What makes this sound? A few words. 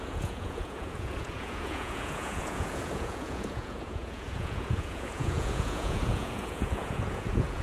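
waves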